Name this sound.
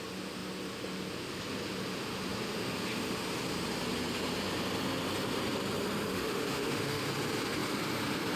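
bus engine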